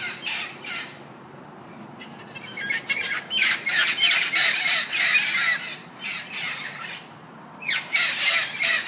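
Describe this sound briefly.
A flock of red-and-green macaws squawking.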